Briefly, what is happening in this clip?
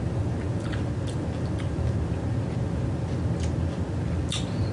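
Person chewing a mouthful of nachos (tortilla chips under toppings).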